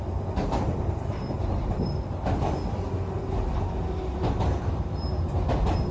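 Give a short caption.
Echizen Railway electric railcar running along the line, heard from inside the car: a steady rumble with irregular clicks of the wheels over rail joints.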